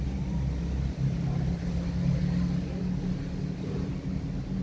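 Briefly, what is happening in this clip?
Cat growling.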